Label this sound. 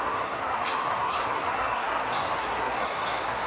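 woodpecker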